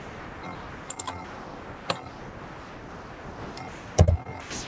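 A few scattered computer mouse clicks over near-silent room tone, the loudest near the end with a low thump.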